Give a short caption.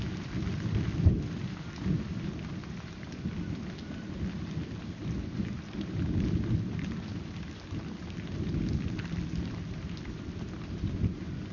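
Steady rain falling.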